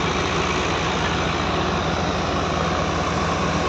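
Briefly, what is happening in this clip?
Tractor-driven wheat thresher running: the tractor engine and the belt-driven threshing drum make a steady, loud mechanical din with a low hum.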